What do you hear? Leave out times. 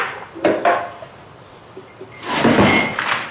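A hard walnut in its shell being struck repeatedly with a metal tin on a wooden tabletop: five sharp knocks with a slight metallic ring, the last the loudest. The shell is too hard to crack easily.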